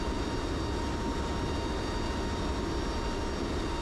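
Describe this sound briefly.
Steady engine noise and wind rush inside a turboprop military transport plane's cargo bay with the rear ramp open in flight.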